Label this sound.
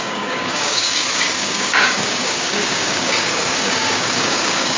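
kitchen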